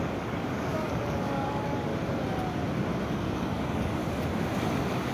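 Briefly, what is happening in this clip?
Strong ocean surf breaking against a rocky shore, a steady rushing wash of water with wind buffeting the microphone.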